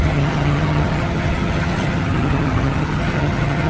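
Farm tractor engine running steadily, heard from inside the cab as a constant low hum.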